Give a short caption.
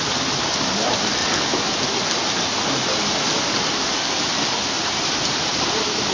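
Heavy rain falling steadily onto a flooded street, an unbroken hiss of downpour.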